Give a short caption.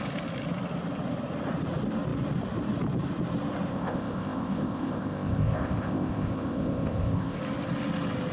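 Diesel engines of a hydraulic excavator and a dump truck running steadily, while buckets of river stones and sand pour into the truck bed. The falling rock gives a continuous noisy rush over the engine sound.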